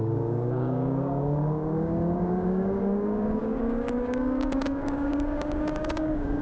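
Kawasaki ZX-10R's inline-four engine accelerating hard, its pitch climbing steadily for about six seconds and then easing slightly near the end, with wind noise as the bike picks up speed.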